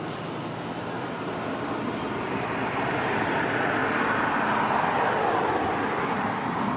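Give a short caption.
Road traffic: vehicles passing close by.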